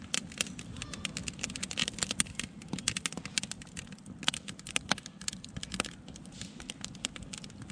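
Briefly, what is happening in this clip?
Wood campfire with split logs burning: continuous irregular crackling with frequent sharp pops, over a low steady rumble.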